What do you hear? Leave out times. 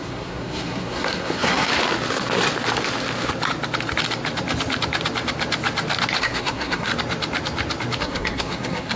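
A handheld flour sifter cup worked over a stainless-steel bowl gives a fast, uneven run of clicks and rattles as flour falls through the mesh into the crepe batter.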